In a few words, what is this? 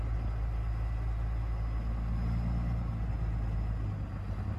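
dump truck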